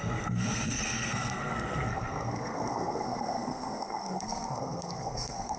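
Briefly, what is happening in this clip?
Muffled underwater sound picked up by a camera in a dive housing: a steady rumbling wash.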